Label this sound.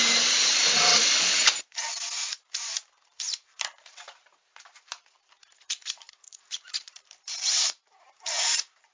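power drill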